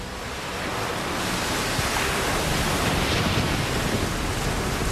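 Heavy surf on a stormy sea: a steady rush of breaking waves and spray, building over the first second or so.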